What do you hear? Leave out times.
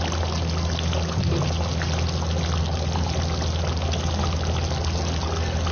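Thick mustard fish curry simmering in a pan, with small bubbling pops and crackles over a steady low hum.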